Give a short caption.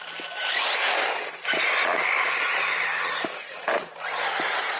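Hobao Hyper ST truggy's Mac28 six-port nitro engine going through repeated start attempts in short, uneven bursts.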